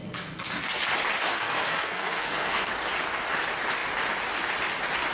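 Audience applauding: a dense, steady round of clapping that starts about half a second in.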